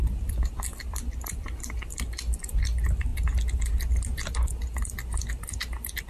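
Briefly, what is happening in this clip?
Micro-size Chihuahua puppy licking and chewing a loaf of wet dog food: a dense, irregular run of small smacking clicks, over a steady low rumble.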